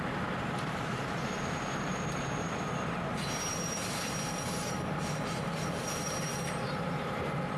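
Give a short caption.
A diesel switcher locomotive hauling passenger coaches runs slowly across a steel deck bridge, its engine giving a steady low rumble.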